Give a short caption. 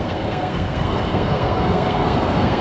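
Boeing 747-8 freighter's four GE GEnx-2B turbofans on landing approach, flying past.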